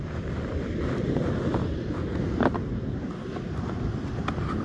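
Wind buffeting the microphone, with surf breaking behind it. There is one sharp knock about two seconds in and a few lighter clicks later.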